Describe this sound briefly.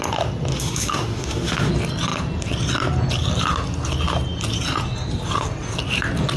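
Close-miked chewing of dry baked-clay diya pieces coated in white chalk paste: many sharp, gritty crunches throughout, over a steady low hum.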